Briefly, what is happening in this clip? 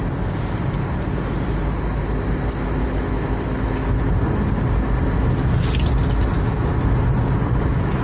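Car cabin noise while driving.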